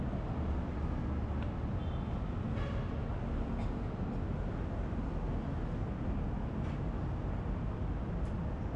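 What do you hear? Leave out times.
Steady rumble of city street traffic.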